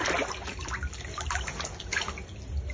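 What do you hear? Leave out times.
An otter splashing as it rolls and paddles in shallow water on a concrete floor.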